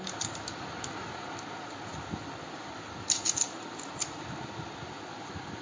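Small clicks and taps of a keypad phone's plastic parts and circuit board being handled, a few near the start and a cluster a little past the middle, over a steady hum of background noise.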